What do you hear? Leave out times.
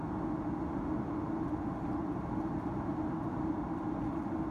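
Steady in-flight cabin noise inside a Boeing 767-300ER: the engines and the air rushing past the fuselage make an unbroken hum with a strong low drone.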